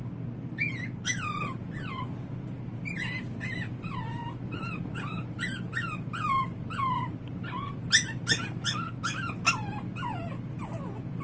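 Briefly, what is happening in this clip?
Young puppy whimpering and crying.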